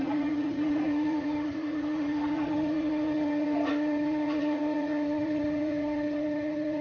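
CNC router spindle running with a steady pitched whine while its bit cuts acrylic sheet, with a short crackle of cutting about three and a half seconds in.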